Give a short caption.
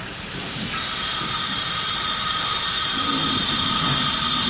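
Steam locomotive, LBSCR Billinton radial tank 0-6-2T No. B473, moving slowly toward the listener: steam hissing with a steady high whine that grows louder as it comes closer.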